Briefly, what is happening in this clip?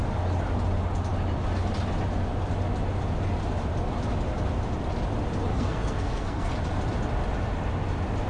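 Dennis Dart single-deck bus on the move: a steady low engine drone with road noise, and a few brief rattles.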